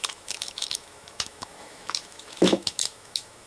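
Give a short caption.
Irregular small plastic clicks and taps from a Beyblade and its launcher being handled.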